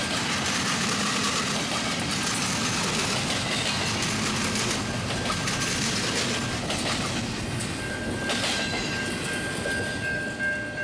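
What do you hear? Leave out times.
Intermodal double-stack well cars rolling past on jointed track, wheels clattering over the rails in a steady dense rumble.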